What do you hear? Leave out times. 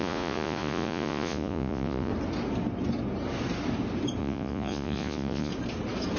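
Subway train running, heard from inside the carriage: a steady rumble with wheels clacking and rattling on the rails.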